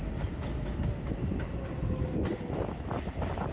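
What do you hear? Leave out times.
New York City Subway L train running through the station without stopping: a steady rumble with wheels clacking over rail joints and a thin squeal gliding down in pitch.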